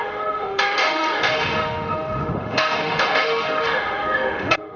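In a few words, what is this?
church bell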